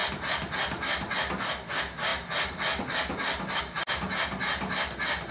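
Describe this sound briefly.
Power hammer running, striking a bar of red-hot 1-inch square steel held in tongs with rapid, evenly spaced blows.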